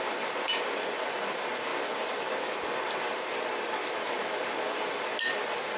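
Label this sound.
cutlery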